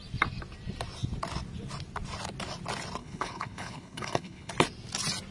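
A ceramic spoon stirring thick batter in a metal bowl, with irregular clicks and scrapes against the bowl.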